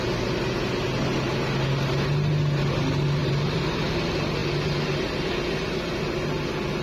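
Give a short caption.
Coach buses' diesel engines running.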